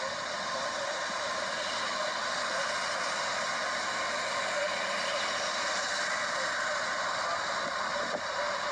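Steady rushing noise from a vehicle with its engine running, played back through a phone's small, tinny speaker with no bass; a couple of faint sharp clicks near the end.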